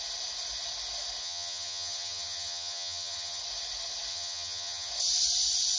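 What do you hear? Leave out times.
Standstill operating sounds of an N gauge TGV Sud-Est model, played by its ESU LokSound 5 decoder through the model's small speaker: a steady hiss with faint steady tones.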